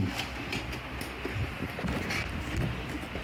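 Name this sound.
computer keyboard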